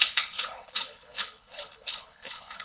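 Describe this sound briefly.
Hand-twisted pepper mill grinding peppercorns.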